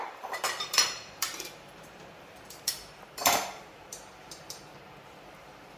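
Steel utensils clinking and knocking against a stainless steel pan: several scattered clinks, the loudest about halfway through.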